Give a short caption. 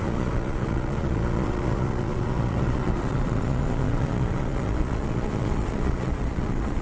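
Vintage motorcycle engine at riding speed under heavy wind rush.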